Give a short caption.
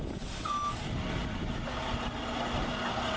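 An ambulance's engine running steadily as the ambulance moves slowly close by.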